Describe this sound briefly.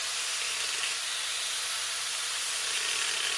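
Angle grinder with a cutoff disc cutting into the steel shell of a 20-pound propane tank, a loud, steady, hissing grind while cutting the tongue slots of a tank drum.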